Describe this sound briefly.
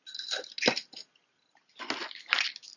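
Jewelry being handled on a cloth-covered table: a metal chain necklace and a strand of large beads clicking and rustling against each other in two bursts.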